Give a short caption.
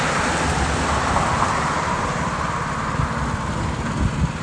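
Wind buffeting the microphone over passing street traffic.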